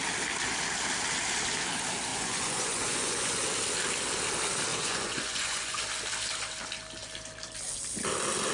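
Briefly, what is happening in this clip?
Steady rushing hiss of a strong water jet spraying from the hose nozzle of an Einhell GE-PP18-RB Li cordless submersible pump, the spray splashing onto pool water.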